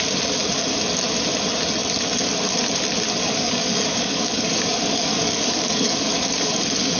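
Asparagus and salmon patties sizzling steadily in a hot cast-iron skillet, with added water and butter boiling off as steam. A short click and momentary dropout come just after the start.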